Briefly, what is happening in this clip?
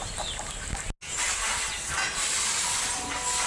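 Domestic chickens in a village yard.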